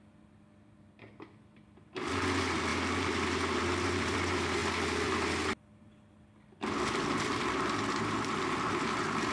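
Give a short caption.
Countertop electric blender grinding raw pork fat and lean meat in three runs.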